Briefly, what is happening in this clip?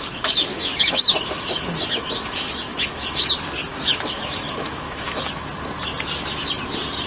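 Small birds chirping over and over, each chirp short and falling in pitch.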